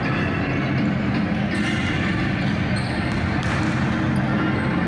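Basketball game noise in a gym: a ball bouncing on the hardwood court, with shoes on the floor and players' voices.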